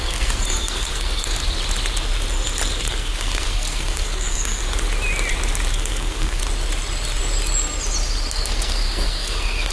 Morasko nature reserve, meadow with a fallen tree - wide ambience
(bianaural) recorded on a wide meadow. lots of place for sound to breathe and reverberate off the trees. construction sounds and barking coming from a nearby village.